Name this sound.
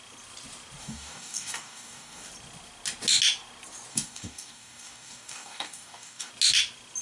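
clicker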